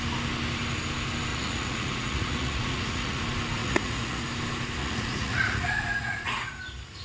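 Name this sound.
rooster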